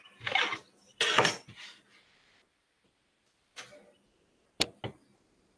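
A pencil scratching on paper in three quick strokes along a steel ruler, then a few sharp clicks and knocks as the metal ruler is moved and set down.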